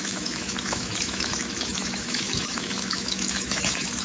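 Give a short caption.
Bacon strips frying in a nonstick pan.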